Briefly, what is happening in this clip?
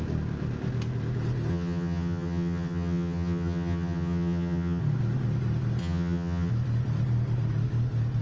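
Sport motorcycle engine idling steadily.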